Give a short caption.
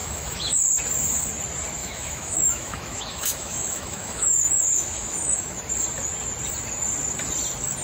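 A flock of cedar waxwings giving their very high, thin trilled calls almost without pause, with several louder calls standing out now and then.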